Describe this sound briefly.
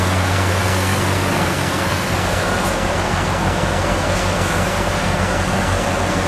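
Rotochopper B66 wood grinder running steadily while grinding wood into chips: a loud, continuous machine drone with a deep hum underneath.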